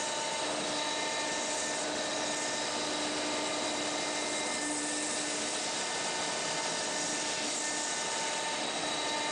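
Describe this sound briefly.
CNC router spindle carving a marble slab, a loud steady grinding of the cutter on stone with a constant high spindle whine.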